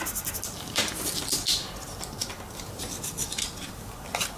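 Hands handling paper-backed vinyl pieces and transfer tape sheets on a cutting mat: soft paper rustling with a few light clicks and taps, most in the first two seconds and one more near the end.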